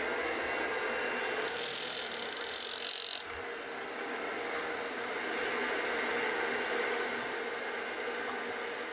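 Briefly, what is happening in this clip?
A steady whooshing machine noise without a break.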